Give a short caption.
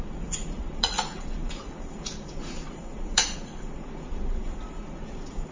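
Metal forks clinking and scraping on ceramic plates and bowls during a meal: a scattering of short, sharp clinks.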